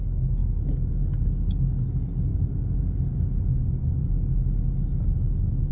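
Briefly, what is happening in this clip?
Steady low rumble of road and engine noise inside the cabin of a moving 2012 Honda Civic, with a few faint ticks.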